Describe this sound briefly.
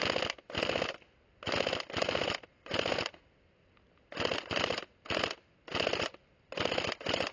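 Airsoft rifle firing a dozen or more short full-auto bursts, each a rapid string of shots, in quick succession.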